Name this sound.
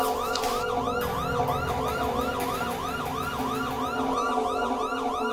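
siren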